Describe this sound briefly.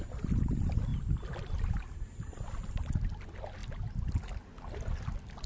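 Wind buffeting the microphone on an open shoreline, an uneven, gusting low rumble.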